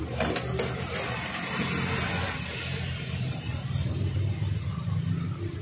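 A steady low hum, with a few sharp clicks about half a second in.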